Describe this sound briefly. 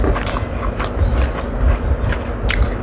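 A person eating close to the microphone: chewing and biting food, with many short, irregular crunchy and wet mouth clicks.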